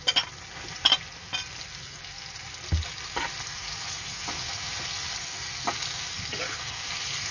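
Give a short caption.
Pork, onion and bell pepper sizzling in hot oil in a wok, stirred with a metal spatula that clicks and scrapes against the pan now and then.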